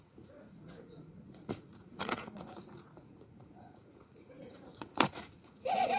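Doves shuffling and flapping in dry straw, with a few sharp knocks, the loudest about five seconds in. Near the end a dove gives a loud, wavering call that rises and falls several times in quick succession.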